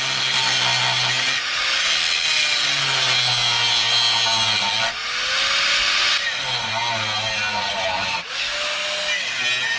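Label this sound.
power tool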